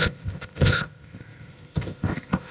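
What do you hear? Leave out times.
A printed cardboard sleeve being slid off a cardboard box.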